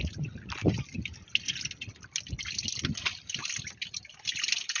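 Water splashing and dripping in irregular bursts.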